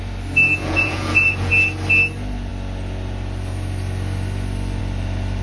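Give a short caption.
Mini excavator's diesel engine running steadily under working load while its bucket digs and scrapes through soil and stones.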